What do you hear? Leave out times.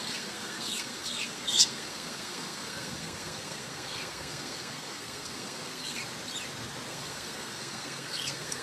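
Pet budgerigars chirping in short, sharp calls now and then.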